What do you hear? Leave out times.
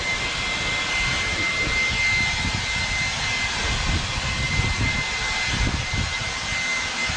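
Snapfresh 20V cordless electric leaf blower running steadily, a high motor whine over the rush of air, while blowing out debris.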